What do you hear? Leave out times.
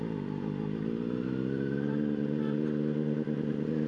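Benelli 600i inline-four engine through a loud aftermarket IXIL exhaust, ridden in traffic. The engine note repeatedly climbs as the throttle opens and falls back as it closes.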